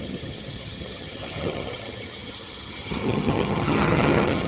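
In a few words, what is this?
ocean waves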